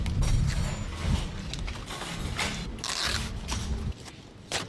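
Banana leaves rustling and crinkling as hands fold and roll them, with one louder rustle about three seconds in, over a low background rumble.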